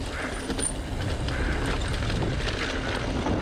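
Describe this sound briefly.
Mountain bike rolling over dirt and gravel, tyres and frame rattling, with wind rumbling over the microphone.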